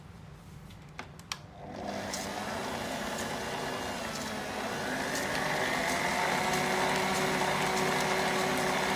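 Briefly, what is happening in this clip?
Kenwood stand mixer with a balloon whisk beating eggs and caster sugar in a steel bowl. After a few light clicks.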